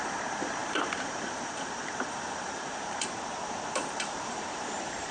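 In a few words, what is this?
ambience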